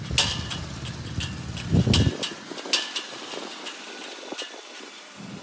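Hand file scraping across the teeth of a stationary band saw blade in short, unevenly spaced strokes, as the blade is sharpened by hand. A low rumble runs under the first half and stops about two seconds in.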